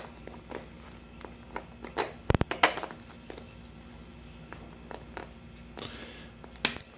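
Small clicks, taps and scraping from handling a 3D-printed plastic fuze body and its lid while trying to fit the lid on, with a louder double knock about two and a half seconds in and a short scratchy rub near the end.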